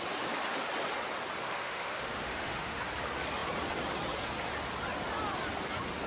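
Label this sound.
surf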